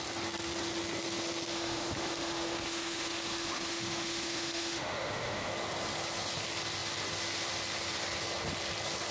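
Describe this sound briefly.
ETA 3404 vacuum cleaner switched on.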